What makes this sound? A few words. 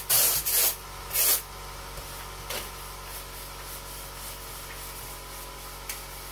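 ice scraper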